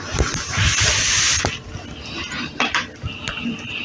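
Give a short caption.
Domestic cats eating from bowls on a wooden floor: scattered faint clicks of chewing and bowl contact.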